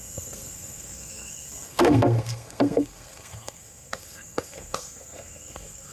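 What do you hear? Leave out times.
Steady high drone of forest insects, with irregular knocks of bamboo poles being handled and set down.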